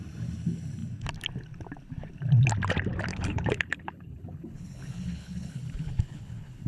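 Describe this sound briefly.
Scuba diver breathing through an open-circuit regulator underwater: a hissing inhalation.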